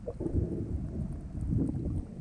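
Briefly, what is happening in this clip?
Seawater sloshing and gurgling around a handheld camera as it dips under the surface and back out.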